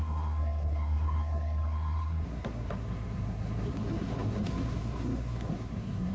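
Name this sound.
construction machine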